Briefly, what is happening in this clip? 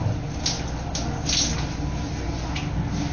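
Water running steadily in a bathroom.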